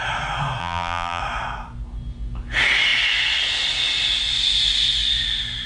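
A man taking a slow, deep breath in for about two seconds, then, after a short pause, a longer and louder breath out lasting about three seconds, as a demonstration of deep breathing.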